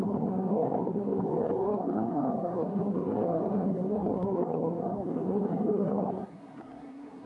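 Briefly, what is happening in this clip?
Jet engine of a de Havilland Venom (its single Ghost turbojet) running loud, with pitch slowly gliding.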